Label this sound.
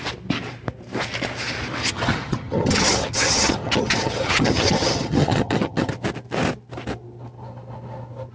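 handling noise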